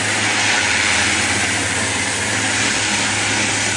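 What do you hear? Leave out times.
Pressure washer's high-pressure water jet blasting barnacles off a boat hull: a loud, steady hiss of spray with the washer's motor running underneath.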